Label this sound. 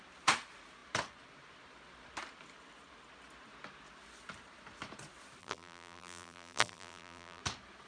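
plastic panels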